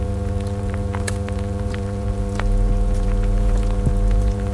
This electricity transformer house is painted with scenes of the mine and cooling towers in the background, while nature and foxes look on. Bizarre. The rain spatters onto my coat.
Weißwasser/Oberlausitz, Germany